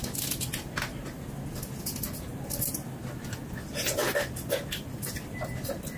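Cooked shrimp being peeled by hand, the shells crackling and clicking in short, sharp bursts, with a louder wet mouthful of sucking and smacking about four seconds in as the fingers go to the mouth.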